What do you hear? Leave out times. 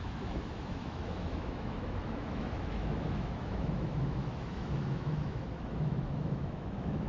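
Steady traffic noise on a wet city street in the rain.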